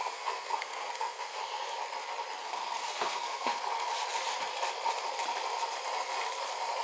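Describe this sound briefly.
Live-steam garden-scale model locomotive hissing steadily with a thin whistling tone as it is steamed up.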